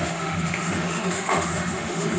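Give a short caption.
Fish curry sizzling and bubbling in a frying pan: a steady hiss.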